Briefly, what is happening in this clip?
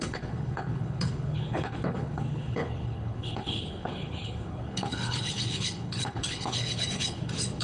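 Butcher's knife chopping and cutting goat meat on a wooden log chopping block.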